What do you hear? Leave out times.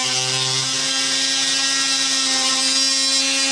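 Corded oscillating multi-tool running continuously with a steady whine as its blade cuts into the fiberglass engine hatch, the pitch sagging and recovering as the blade is pressed in and eased off.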